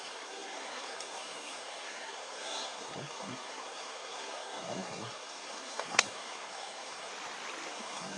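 Shallow rocky stream flowing steadily over stones, with a sharp click about two-thirds of the way through.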